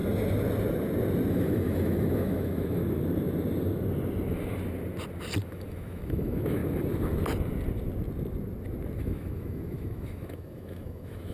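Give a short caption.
Wind buffeting the microphone of a helmet camera during a descent under an open parachute canopy, a steady rush that slowly eases.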